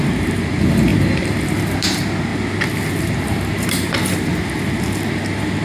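Raw beef steaks being handled and set down on a plastic cutting board: soft wet squelches and a few sharp taps, over a steady low rumble.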